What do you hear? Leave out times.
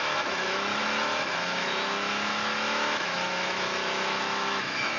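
Audi R18 Le Mans prototype's V6 turbodiesel heard from inside the cockpit, accelerating in stepped rises in pitch through quick upshifts.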